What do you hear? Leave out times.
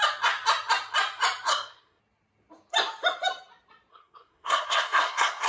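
Jubilee hybrid macaw imitating a human laugh.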